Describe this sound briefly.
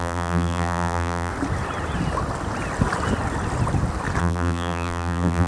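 Lakeside ambience at dusk: wind rumbling on the microphone and water lapping, under a steady chorus of many short distant waterfowl calls.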